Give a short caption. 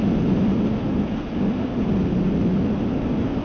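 Wind buffeting the camera microphone in the airflow of paragliding flight.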